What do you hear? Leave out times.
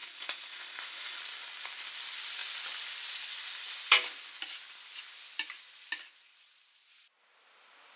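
Minced meat stir-frying in a steel wok, sizzling, with sharp clinks and scrapes of a metal spatula against the pan.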